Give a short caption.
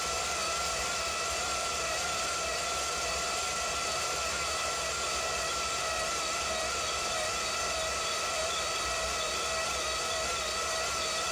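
Bright Tech Developments power roller display's 24-volt motors winding a bus number blind back to its blank start: a steady electric motor whine with a slight waver in pitch.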